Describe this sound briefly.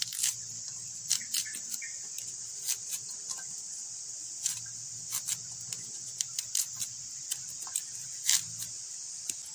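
Steady high-pitched chirring of forest insects.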